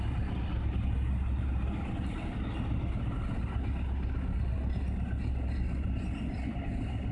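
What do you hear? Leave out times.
Work-train locomotive engine running with a heavy, pulsing low rumble as the train rolls slowly past.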